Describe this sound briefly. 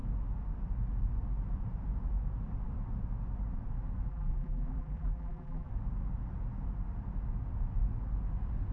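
Steady low drone inside the cabin of a Ford Ranger 2.0 TDCi EcoBlue diesel pickup on the move: engine and tyre noise together, with no sudden changes.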